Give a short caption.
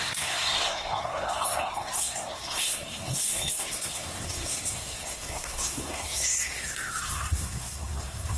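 Beaten egg sizzling as it is poured onto a hot tawa.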